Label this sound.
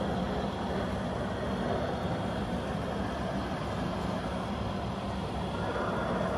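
RC truck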